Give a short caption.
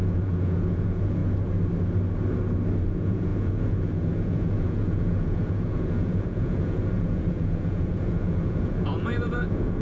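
Steady low drone of road and engine noise heard from inside a car cabin while driving on a motorway.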